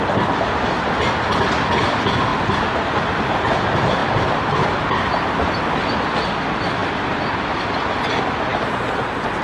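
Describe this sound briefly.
Ganz articulated tram running along the track.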